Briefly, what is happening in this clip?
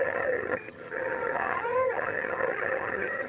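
Voices of other stations coming through the speaker of a President HR2510 10-meter transceiver tuned to 27.085 MHz, hard to make out, over a steady hiss of static.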